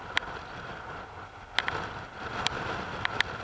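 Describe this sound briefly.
Rough sea churning and breaking over rocks, with wind gusting and crackling on the microphone.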